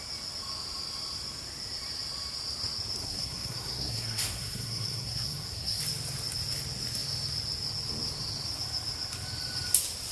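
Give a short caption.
Insects chirring in a steady, high-pitched drone that pulses slightly.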